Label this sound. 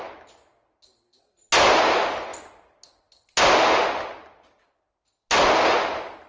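pistol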